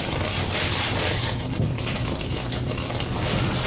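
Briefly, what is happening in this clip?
Silicone spatula stirring and scraping a thick coconut and condensed-milk mixture around a nonstick frying pan: soft, irregular scraping strokes.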